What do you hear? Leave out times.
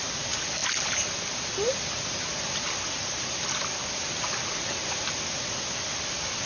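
A toddler's hands splashing and slapping in shallow creek water.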